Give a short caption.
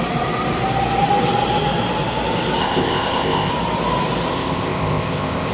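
Taiwan Railway EMU3000 electric multiple unit pulling out along the platform.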